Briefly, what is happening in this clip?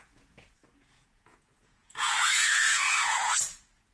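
Double-blade V trimmer scraped along the edge of an acrylic strip, shaving off plastic in two strokes.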